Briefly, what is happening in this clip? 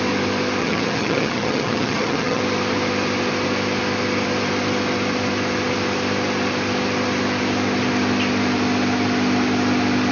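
Steady electric hum of an aquarium air pump with the hiss of air bubbling up through a sponge filter.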